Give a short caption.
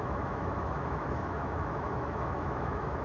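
Steady cabin noise of a Boeing 777-300ER in cruise: a deep, even rush of airflow and engines.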